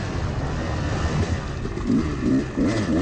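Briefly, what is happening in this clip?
Yamaha 250 two-stroke dirt bike engine revving up and down, rising and falling in pitch again and again as the rider works the throttle around the motocross track.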